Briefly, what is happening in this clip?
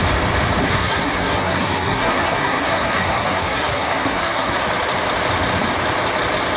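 JR Hokkaido KiHa 183 series diesel railcar standing at idle: its diesel engine and what seems to be the onboard generator run with a steady, deep drone. The drone swells and eases slightly a couple of times.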